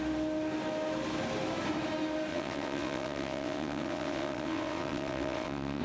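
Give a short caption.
A suspended Top Spin amusement ride in operation: a loud, steady drone of two low held tones over a rumble.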